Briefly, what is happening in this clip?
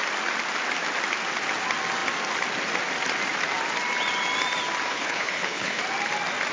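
A crowd applauding, with scattered voices calling out over the clapping.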